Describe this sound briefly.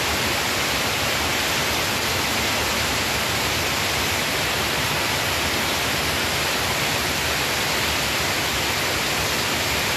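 Heavy rain pouring down, a steady loud hiss that keeps an even level.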